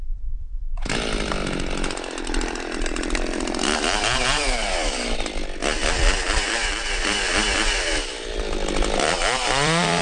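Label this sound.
chainsaw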